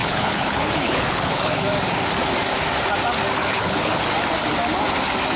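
Floodwater rushing steadily through a flooded street, a continuous even rush of flowing water.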